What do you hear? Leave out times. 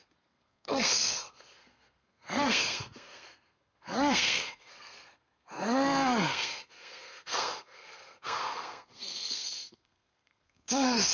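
A man's forceful breathing and grunting through a set of barbell bench press reps.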